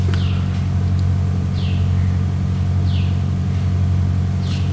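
Steady low background hum with four short, high chirps falling in pitch, about one every second and a half.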